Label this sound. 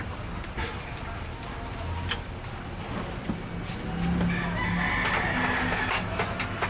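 rooster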